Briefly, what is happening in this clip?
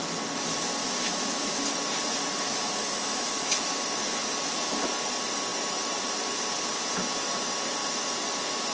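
Steady rushing noise on a nest camera's outdoor microphone.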